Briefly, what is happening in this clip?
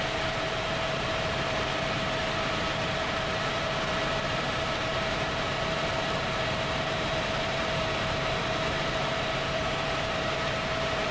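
Helicopter cabin noise in level flight: the turbine engine and rotors running loud and steady, with a constant high whine over a dense rush of noise.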